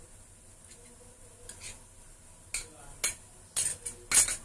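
A spoon scraping and clinking against a bowl as a wet herb and spice paste is scraped out into a steel mesh strainer. Several sharp clinks come in the second half, the loudest near the end.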